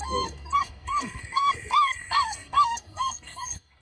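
American Staffordshire Terrier puppy whining in a string of short, high-pitched cries, about two a second.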